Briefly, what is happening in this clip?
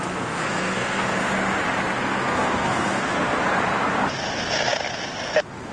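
Road traffic.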